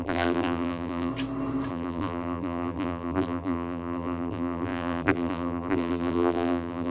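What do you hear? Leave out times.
Wooden spoon stirring thick sausage-and-onion meat sauce in a skillet: irregular wet squishing and scraping strokes, over a steady low hum.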